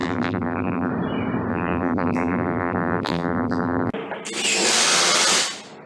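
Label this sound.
drill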